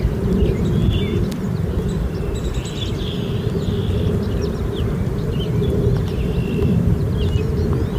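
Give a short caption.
Outdoor ambience by a pond: a steady low rumble with many short, scattered high chirping calls from small animals.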